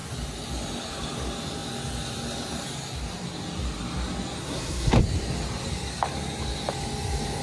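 BMW 320d driver's door being shut: one heavy thump about four and a half seconds in, over a steady low rumble, with two lighter clicks after it.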